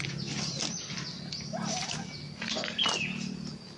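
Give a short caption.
Pebbles clicking and knocking as a baby monkey and a rabbit move over stony ground, with a few short high chirps.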